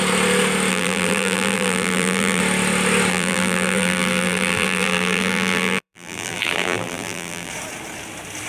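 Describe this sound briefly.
Engine-driven concrete pouring equipment running loud and steady at an even pitch.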